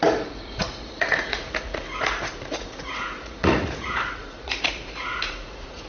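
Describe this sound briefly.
Plastic bottles handled while baby oil is poured into a small clear measuring bottle: a few sharp clicks and knocks, with short bursts of pouring liquid and plastic rustle in between.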